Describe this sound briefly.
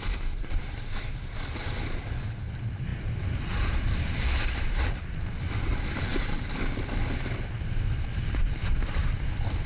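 Snowboard sliding down a groomed run, the board scraping over the snow in repeated swells as it turns, with wind rumbling on the camera's microphone.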